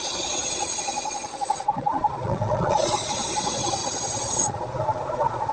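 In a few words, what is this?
grinder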